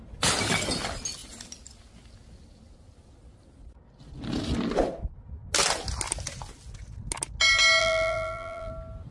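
A run of crashes and breaking sounds as objects rolled down a wooden chute hit breakable things on a tiled floor, about five separate impacts. About seven seconds in, a clear ringing with several tones follows a hit and fades over about two seconds.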